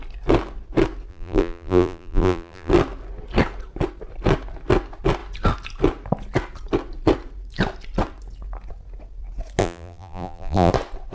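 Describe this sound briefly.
Ice pieces coated in matcha powder being bitten and chewed: a fast, continuous run of crunches and crackles, with a few louder bites standing out.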